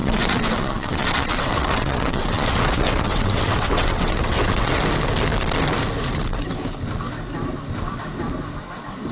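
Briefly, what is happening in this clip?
A tractor-trailer's diesel engine is running steadily.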